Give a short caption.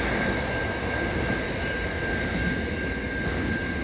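Freight train wagons rolling past, a steady rumble of steel wheels on the rails. A constant high-pitched whine sits over it without a break.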